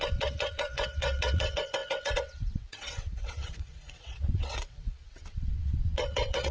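Mason's trowel tapping a hollow ceramic brick to bed it in mortar: a quick run of ringing taps, several a second, then the trowel scraping mortar, and another short burst of taps near the end, over a low rumble.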